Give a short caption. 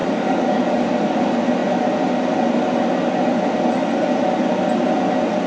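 Steady electrical hum of a stick welder switched on and idling, with no arc struck yet, and a few faint ticks.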